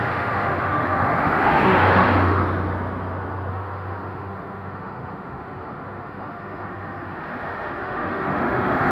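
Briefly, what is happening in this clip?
Trucks and cars passing on a hill road, their engines and tyres swelling and fading.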